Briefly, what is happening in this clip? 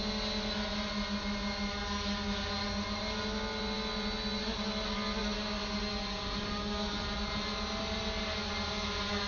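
3DR Iris+ quadcopter's electric motors and propellers running in flight, a steady buzzing hum of several held tones that shift slightly in pitch as the throttle changes.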